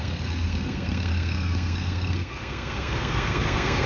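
Heavy vehicle engine idling, a steady low drone; the sound changes abruptly about two and a half seconds in, then carries on.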